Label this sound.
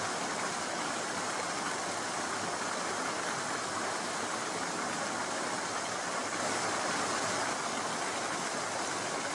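stream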